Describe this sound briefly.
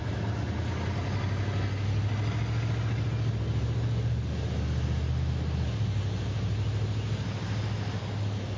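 Freight cars rolling past on jointed track, wheels clicking and rumbling over the rails.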